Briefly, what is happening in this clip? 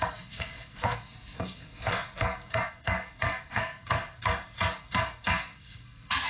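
Kitchen knife chopping watermelon on a cutting board.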